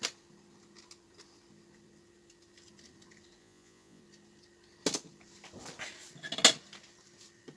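Scattered clicks and knocks of a TV power-supply circuit board being handled and moved against the TV's metal back panel, with two sharper knocks and a brief rattle about five to six seconds in, over a faint steady hum.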